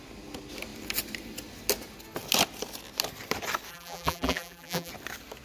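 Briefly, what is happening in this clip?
Hard plastic of a car's air filter housing and filter element being handled.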